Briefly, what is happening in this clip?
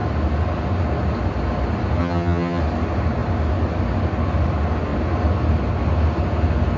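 Steady low hum and rumble of background machinery, unchanging throughout.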